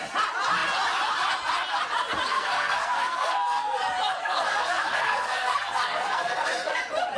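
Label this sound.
laughter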